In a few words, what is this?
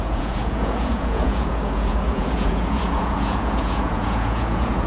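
comb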